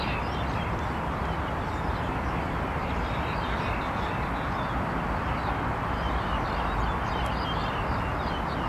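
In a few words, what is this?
outdoor ambience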